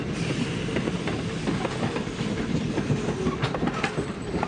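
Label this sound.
steam locomotive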